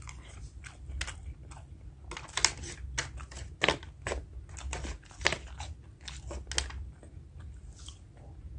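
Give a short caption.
A person eating close to the microphone: chewing and crunching mouthfuls, with a plastic fork and spoon clicking and scraping in plastic and foil takeaway containers.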